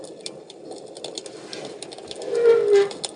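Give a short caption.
Objects being handled: an irregular string of clicks, rattles and light clinks, with a few louder knocks.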